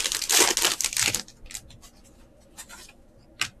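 Foil wrapper of a 2021 Panini Certified football card pack being torn open and crinkled, loudest in the first second and a half, then a few faint rustles and a click as the pack is handled.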